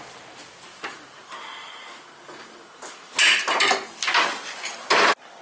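A few loud scraping, rustling noises in a cluster, followed by one more short burst that cuts off suddenly.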